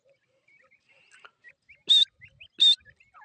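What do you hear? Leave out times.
Grey francolin (teetar) calling.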